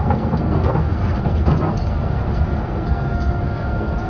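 Astram Line rubber-tyred guideway train running, heard from inside the cab: a steady low rumble from the tyres and running gear. A thin steady high tone joins about two seconds in as the train draws alongside the station platform.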